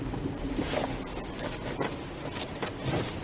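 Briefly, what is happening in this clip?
Car moving slowly over a rutted dirt track, heard from inside the cabin: a steady low engine and road rumble with a held hum, and a few knocks as it jolts over bumps.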